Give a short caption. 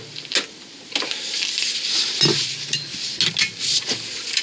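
Ratchet wrench clicking in short runs, with metal clinks and light knocks, as the crankshaft pulley bolt is unscrewed.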